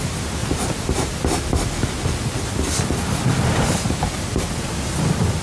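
Coloured pencil scratching on drawing paper in quick short shading strokes, with a few soft taps of the point. The pencil is laying in dark tone over the shadowed areas of curly hair.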